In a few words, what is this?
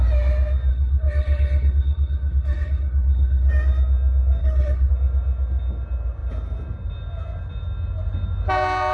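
train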